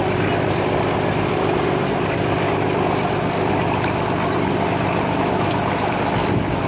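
Tour boat's engine running steadily at cruising speed, a constant low drone over a rush of water and wind. A brief low thump comes about six seconds in.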